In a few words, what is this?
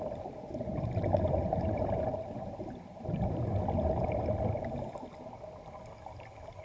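air bubbles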